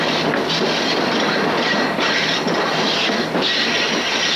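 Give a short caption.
A moving freight train heard from aboard: a steady rumble of wheels on rail with frequent irregular clacks and knocks.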